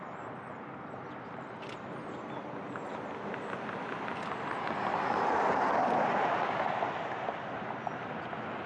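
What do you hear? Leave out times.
Jet engines of a twin-engine widebody airliner landing.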